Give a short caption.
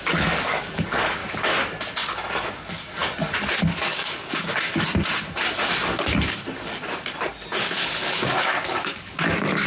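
Hard plastic toy pieces being handled and snapped together: irregular clicks and knocks of plastic on plastic, with stretches of scraping and rubbing as the parts of a toy doctor table are fitted.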